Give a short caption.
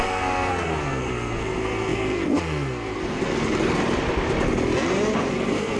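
Freestyle motocross dirt bike engine revving, its pitch rising and falling again and again as the throttle is opened and closed on the ramps and jumps.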